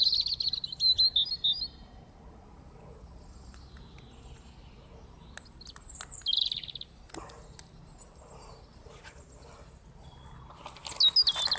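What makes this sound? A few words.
bird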